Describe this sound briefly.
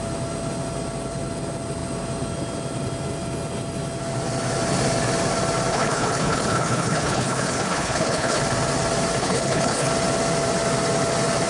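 Super Puma helicopter's twin turbine engines and rotor running, heard from inside the cabin: a steady drone with a high, constant whine.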